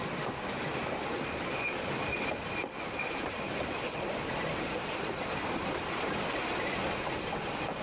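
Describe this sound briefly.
Wheels of a narrow-gauge railway wagon rolling over the track, heard close up from beneath the wagon: a steady rattling rumble with irregular clicks over rail joints.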